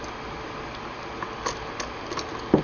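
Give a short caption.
A wall light switch and its wires being handled over a plastic electrical box while the ground wire is being connected. Scattered small clicks and rattles.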